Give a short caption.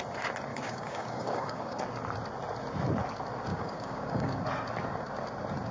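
Footsteps on hard ground and gear rustling, picked up by a body-worn camera's microphone over a steady hiss, with a few sharp clicks.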